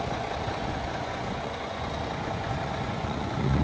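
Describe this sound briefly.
Scania R400 truck's straight-six diesel engine idling steadily.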